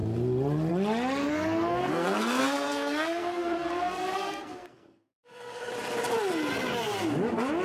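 Stunt sport motorcycle's engine revving, its pitch climbing steadily for about four seconds before the sound cuts out abruptly for half a second. It then comes back revving high, with a sharp drop in revs and a quick climb back near the end.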